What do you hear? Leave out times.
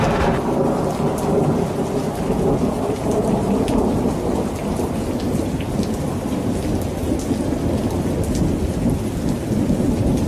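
Thunderstorm.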